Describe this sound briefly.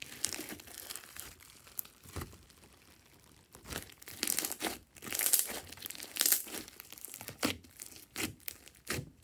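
Crunchy floam slime, clear slime packed with foam beads, squeezed and kneaded by hand. It gives dense, irregular crackling and popping as the beads are pressed and the slime stretches.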